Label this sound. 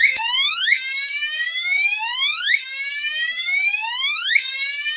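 fire alarm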